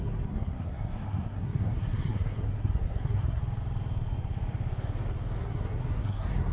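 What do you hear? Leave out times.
Motorcycle under way at a steady speed: the engine runs evenly under a constant rush of wind and road noise.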